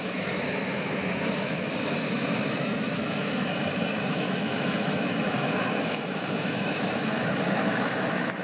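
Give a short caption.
Light turbine helicopter running on the ground.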